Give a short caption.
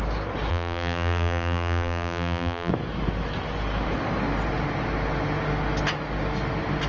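Car ferry's engines running with a steady low rumble, heard on the open car deck, with a couple of sharp knocks.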